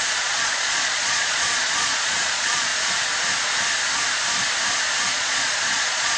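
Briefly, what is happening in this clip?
Trek mountain bike pedalled hard on a stationary trainer stand, its rear tyre and drivetrain spinning with a loud, steady whirring hiss.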